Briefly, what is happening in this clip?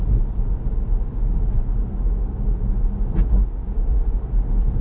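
Tyre and road noise inside the cabin of an electric Tesla Model 3 driving on a city road.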